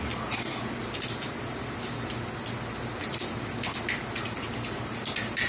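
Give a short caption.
Yorkshire terrier puppies' claws clicking and skittering on a tile floor as they scramble in play.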